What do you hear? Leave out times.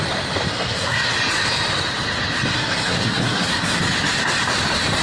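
Freight train tank cars and gondolas rolling past, wheels clicking rhythmically over rail joints.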